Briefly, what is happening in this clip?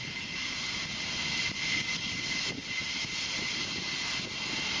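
McDonnell Douglas F-15E Strike Eagle's twin jet engines running at low power as it taxis: a steady high whine over a rough rumble.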